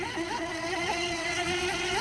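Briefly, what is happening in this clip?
Small .28 glow engine of an RC outrigger model boat running at speed with a high buzzing note.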